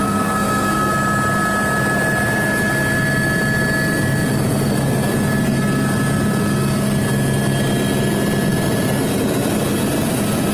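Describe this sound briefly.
Helicopter's turbine and rotor running, heard from inside the cabin: a loud, steady hum with a constant whine above it.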